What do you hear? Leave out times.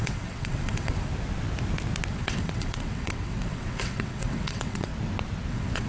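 Wood campfire crackling: a dozen or so irregular sharp pops.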